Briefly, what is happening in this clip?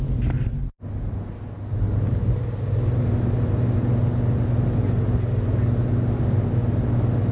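Steady low drone and electrical hum of Hoover Dam's hydroelectric generators running in the generator hall, with a steady low tone held underneath.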